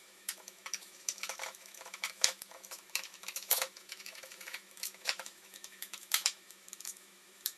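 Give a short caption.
Scattered clinks, taps and scrapes of metal hard-drive parts and shards of a shattered glass platter being picked up and set down on a wooden table, with a screwdriver, over a faint steady hum.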